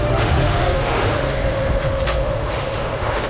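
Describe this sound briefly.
Boat engine running steadily, with wind on the microphone and a few short knocks.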